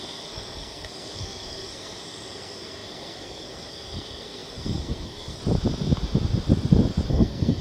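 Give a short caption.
Steady high-pitched insect chorus.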